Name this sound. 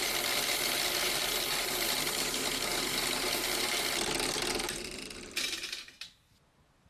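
drill press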